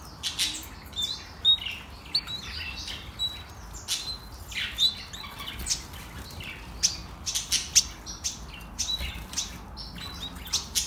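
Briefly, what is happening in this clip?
A colony of small aviary finches chirping and twittering: many short, high calls overlapping all through, with frequent sharp clicks.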